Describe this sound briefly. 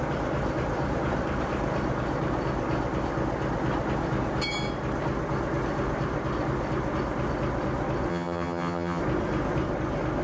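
Diesel shunting locomotive's engine running steadily as it slowly moves BR Standard 4MT tank locomotive 80105 along the track, with the wheels rumbling on the rails.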